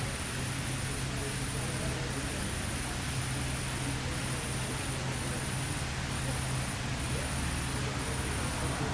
Ribniška ulica, Mestni park, Slovenia - corners for one minute
one minute for this corner: Ribniška ulica, Mestni park, pavilion